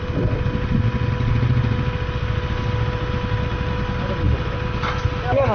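Single-cylinder motorcycle engine running at low speed, a steady low pulsing rumble.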